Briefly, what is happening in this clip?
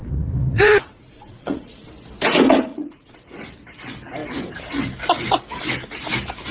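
Several short bursts of human laughter over a low, steady engine hum.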